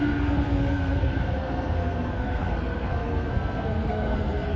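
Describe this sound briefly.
Tokyo Metro 05 series subway car heard from inside: a low running rumble under a motor whine whose tones slide slowly down in pitch as the train brakes for its next station.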